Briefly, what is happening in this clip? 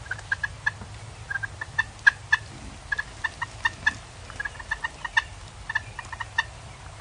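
Wild turkey (a young jake) gobbling.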